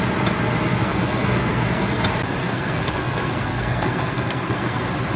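Steady low hum with a hiss at the stove while a pot of water boils, with a few faint clicks.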